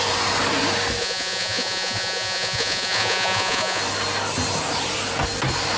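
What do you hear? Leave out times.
Numatic Nupro Reflo tub vacuum cleaner running steadily, its motor holding a constant whine over the rush of suction as the floor tool is pushed over carpet.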